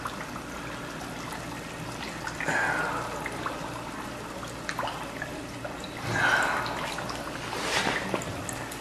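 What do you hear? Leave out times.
Water being poured into plaster of Paris in a bucket and stirred in, with faint splashing and sloshing now and then.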